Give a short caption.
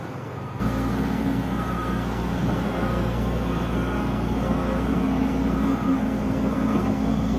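Volvo EC210 crawler excavator's diesel engine running steadily under working load, with hydraulic hum, while it digs.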